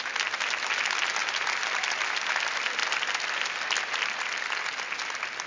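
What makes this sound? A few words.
applause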